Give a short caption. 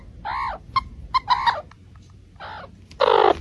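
Meerkat pups calling.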